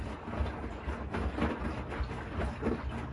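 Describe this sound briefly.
Bosch Series 6 i-dos front-loading washing machine tumbling wet fleece laundry during the wash: water sloshing and cloth flopping in the turning drum.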